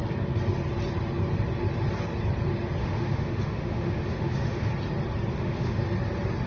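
A steady low hum of room noise, with a few faint short scratches of a double-edge safety razor scraping stubble from a lathered cheek.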